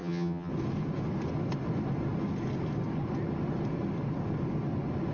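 Steady engine and airflow noise inside the cabin of a Boeing 777-300ER on approach, its GE90-115B engines running on the wing. The noise is loud, deep and even.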